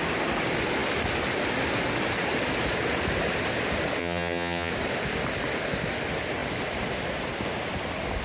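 Mountain stream running over rocks: a steady rush of flowing water.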